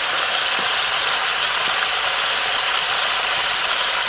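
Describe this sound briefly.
Muddy stormwater runoff pouring through a gap in a small concrete-block dam wall and splashing into the gully below.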